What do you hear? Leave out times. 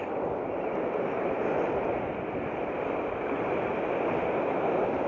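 Steady rush of surf breaking and washing up the beach.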